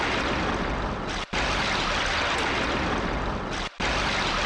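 Steady rushing, water-like noise, as of a rain or stream ambience. It cuts out sharply for an instant twice, about one and a half and four seconds in.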